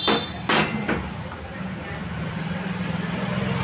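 Three sharp metallic knocks of hand tools against the steel bench and the engine's alloy crankcase within about the first second, the middle one loudest, followed by a low steady hum.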